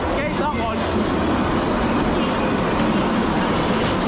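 Dodgem (bumper car) running across the track, a steady loud rumble with noise, while a voice calls out with a rising and falling pitch in the first second.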